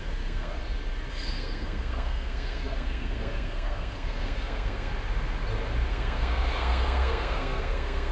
花蓮市民有里, Taiwan - in front of the temple
Walking in the small streets, Sitting in front of the temple, Traffic Sound, Elderly voice chatting
Binaural recordings
Zoom H4n+ Soundman OKM II